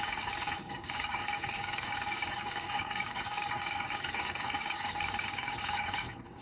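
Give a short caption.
Steam hissing steadily from the weighted pressure regulator of a Mirro 22-quart pressure canner held at 15 pounds pressure, with a few faint rattles from the weight.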